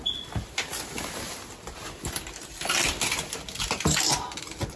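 Irregular rustling, crunching and scuffing from people moving about, with two louder scraping bursts about three and four seconds in.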